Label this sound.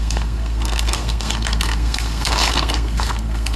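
plastic wrapper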